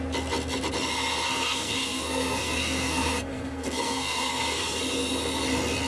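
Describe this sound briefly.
A wood lathe spinning a bowl while a hand-held metal turning tool scrapes the inside, a steady rasping hiss over the lathe motor's low hum.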